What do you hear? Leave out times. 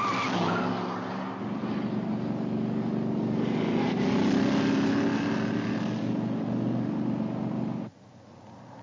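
Car chase: large sedans' engines revving hard and tyres squealing and skidding through turns.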